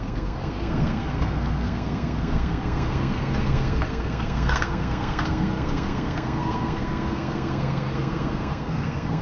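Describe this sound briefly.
Scania OmniLink CL94UB city bus on the move: the engine runs steadily with a whine that rises and falls as the bus speeds up and slows.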